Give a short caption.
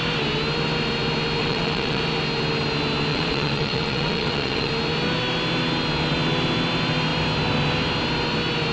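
Motors and propellers of a small radio-controlled aircraft carrying the camera, heard from on board: a steady high whine over a hum.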